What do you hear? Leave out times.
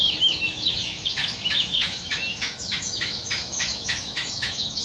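A dense chorus of many birds chirping and twittering at once, continuous throughout.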